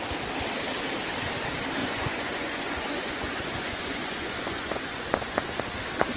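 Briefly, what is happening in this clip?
Shallow mountain stream running over rocks: a steady rush of water.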